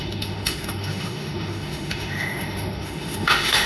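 Steady low hum in a quiet room, with a quick cluster of three or four sharp clicks about three and a half seconds in.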